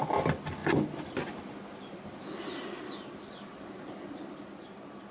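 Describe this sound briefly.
A 12 V lithium-ion drill battery pack being handled and pushed into an AEG charger.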